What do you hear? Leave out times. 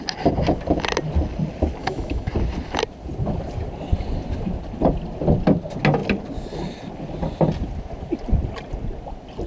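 Scattered sharp knocks and clicks from handling fishing tackle and a caught fish on the deck of a small fibreglass boat. They sound over a steady low rumble of wind and water.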